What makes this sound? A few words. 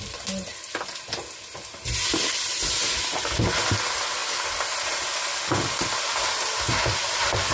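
frying food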